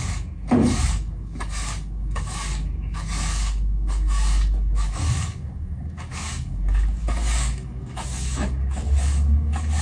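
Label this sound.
footsteps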